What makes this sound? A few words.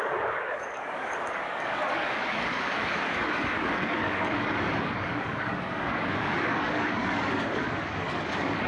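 aircraft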